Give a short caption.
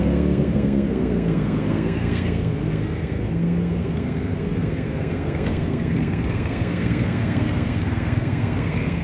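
Street traffic: the engines of passing motor vehicles running.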